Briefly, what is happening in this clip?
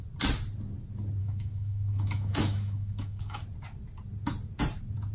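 1947 Hermes Baby portable typewriter being worked by hand at the carriage and return lever: irregular mechanical clicks and a few sharp clacks, not a steady typing rhythm, over a low steady hum.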